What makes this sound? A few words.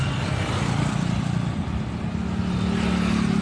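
road traffic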